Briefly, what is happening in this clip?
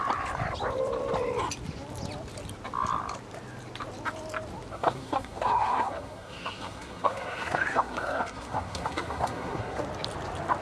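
A flock of chickens clucking as they move about and feed, with scattered sharp taps.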